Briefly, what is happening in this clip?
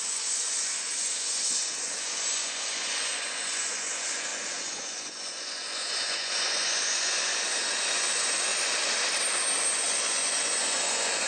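Wren 160 Pro model jet turbine running at taxi power: a high whine that drifts up and down in pitch over a steady rushing hiss.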